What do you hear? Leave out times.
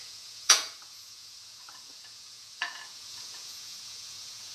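Onion and ginger pieces sizzling in oil in a frying pan.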